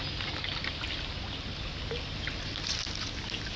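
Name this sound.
lift net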